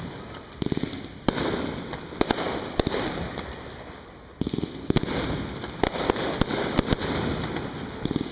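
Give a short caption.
Aerial firework shells bursting overhead: a long run of sharp bangs, often several in quick succession, each trailing off into rumbling noise.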